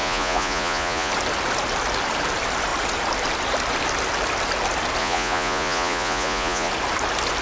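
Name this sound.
aquarium water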